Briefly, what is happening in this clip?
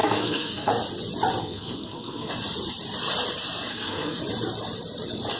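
Fish pieces sizzling in oil on a flat tawa, with scrapes and taps of a spatula against the pan as the pieces are lifted off.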